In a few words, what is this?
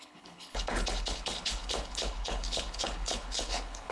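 knife chopping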